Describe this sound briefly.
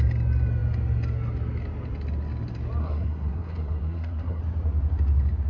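City street ambience: traffic running along the road.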